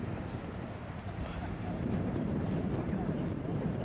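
Wind rumbling on the microphone, with the indistinct chatter of a crowd of onlookers beneath it and a brief high whistle about two-thirds of the way through.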